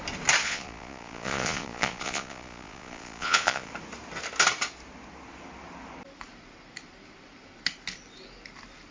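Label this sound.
vending machine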